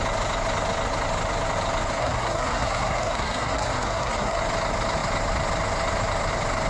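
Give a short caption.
Diesel bus engine idling steadily with a deep low hum.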